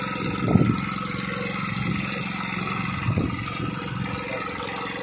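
Fishing launch's engine running steadily at idle, an even mechanical hum.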